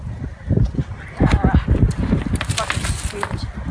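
Shoes scuffing and knocking on loose limestone rock as a person slides down a rocky ledge on her seat, with dry twigs and branches crackling against her. The knocks and crunches come irregularly, with a burst of crackling near the three-second mark.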